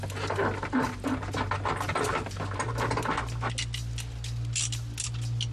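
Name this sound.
metal bracket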